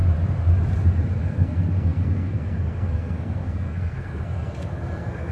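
A car driving, heard from inside the cabin: a steady low rumble of engine and road noise that eases slightly near the end.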